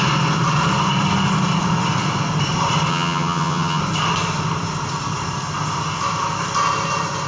Lithuania, Paluse, fence
wired fence in a wind